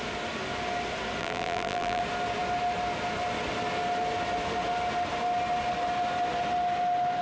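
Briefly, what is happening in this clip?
SNCB class 18 electric locomotive hauling a long train of passenger coaches past the platform, its wheels running on the rails throughout.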